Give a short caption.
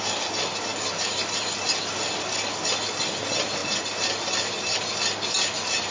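Wire whisk quietly stirring and scraping thick mango purée in a stainless steel saucepan over a low gas flame, with a few small clicks of the wires against the pan. The purée is being heated gently to evaporate its water without cooking or colouring it.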